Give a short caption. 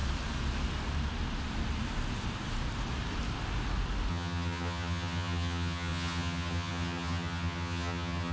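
City road traffic: a steady rush of passing vehicles.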